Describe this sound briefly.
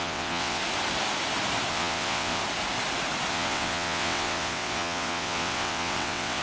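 Waterfall of the Bhagirathi River plunging through a narrow rock gorge into a churning pool: a steady, dense rush of falling white water that holds at the same loudness throughout.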